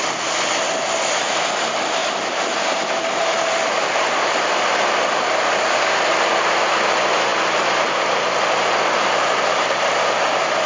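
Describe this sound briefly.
Rostselmash Vector 420 combine harvester running while harvesting wheat: a steady, even drone of engine and threshing machinery, with a few steady tones over a dense hiss of chaff and straw being thrown out.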